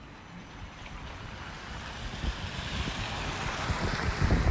Sound effects > Vehicles
Bus coming in towards the microphone, Recorded with iphone-8 microphone
BUS, tires